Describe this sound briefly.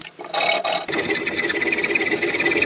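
Angle grinder with a sanding disc, sanding a cleaver's wooden handle scales down flush with the steel tang.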